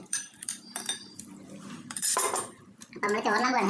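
Stainless steel plates and dishes clinking and clattering in a run of sharp knocks, the loudest clatter about two seconds in. A voice briefly near the end.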